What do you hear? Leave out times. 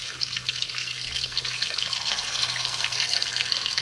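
Pieces of Atlantic croaker and mackerel sizzling in hot oil in a wide aluminium pot.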